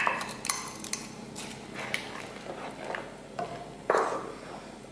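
Wooden spoon stirring flattened rice into boiling milk in a pan: scattered knocks and clicks of the spoon against the pan, with a louder scrape at the start and another about four seconds in.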